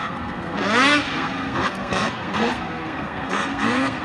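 Snowmobile engine revving on open water, its pitch rising and falling again and again, loudest about a second in.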